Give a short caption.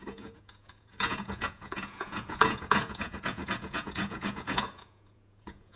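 Peel of a large mandarin being grated on a flat metal hand grater: runs of quick rasping scrapes, with a couple of short pauses.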